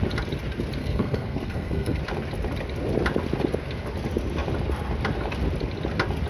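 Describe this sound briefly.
Wind buffeting a phone's microphone on a moving bicycle, a steady, unevenly gusting low rumble.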